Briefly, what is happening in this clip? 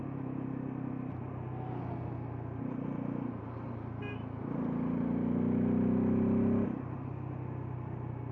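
Bajaj Pulsar F250's single-cylinder engine under way, accelerating through the gears.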